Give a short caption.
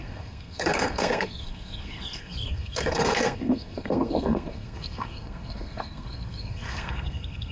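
A songbird singing in long runs of rapid high trills, with a few loud clatters and scrapes of metal pans and dishes being washed and handled.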